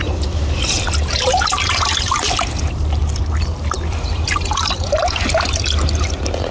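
Water dripping, trickling and splashing as a sturgeon moves in a landing net in a tub of water. The splashing is busiest and loudest around one and a half to two and a half seconds in.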